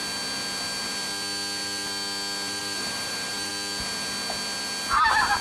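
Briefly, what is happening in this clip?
Steady electrical hum with a few waterbird calls over it.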